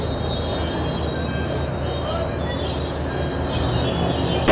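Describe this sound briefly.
T-72 tank's engine and tracks running steadily with a high squeal.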